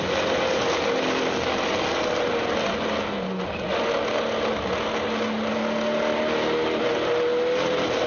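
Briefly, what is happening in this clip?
Turbocharged flat-six engine of a Porsche 996 TurboCup Spezial, heard from inside the cabin, running hard on track.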